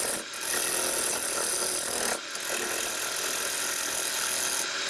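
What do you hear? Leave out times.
Turning tool cutting a spinning carrot wood bowl blank on a wood lathe: a steady, noisy cut over the lathe's running hum, broken by several brief pauses as the tool lifts off.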